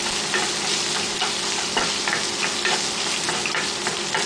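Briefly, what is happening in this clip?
Oil sizzling steadily in a stainless steel frying pan as orange peel and dried red chilies fry.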